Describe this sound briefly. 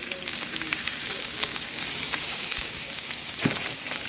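Potstickers frying in oil in a pan with sliced onion and jalapeño, a steady sizzle with scattered pops throughout.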